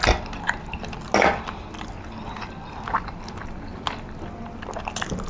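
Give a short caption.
Close-miked eating: wet chewing, lip smacks and crunchy bites of rotisserie chicken, in short irregular bursts.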